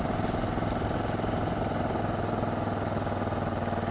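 KTM 690 Duke's single-cylinder engine running steadily with an even pulse under way.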